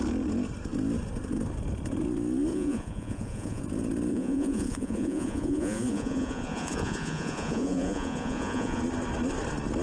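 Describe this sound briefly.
250-class dirt bike engine running hard under the rider, its pitch rising and falling over and over as the throttle is worked and gears are changed along a rough trail. Heard close up from a camera mounted on the bike.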